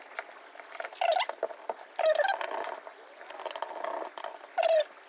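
Small screwdriver driving screws into the aluminium bottom case of a MacBook Air: four short squeaky scrapes with faint clicks between them.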